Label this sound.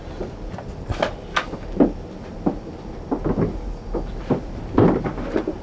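handling noise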